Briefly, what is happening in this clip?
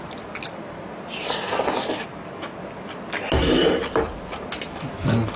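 Close-miked eating of yusanseul, a saucy stir-fry of shredded seafood, pork and vegetables.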